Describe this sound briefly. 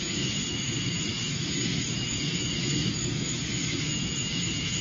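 Steady outdoor night ambience during a thunderstorm.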